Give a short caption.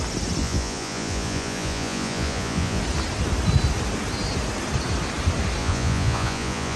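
Steady rushing of a forest river, with irregular low buffeting on the microphone.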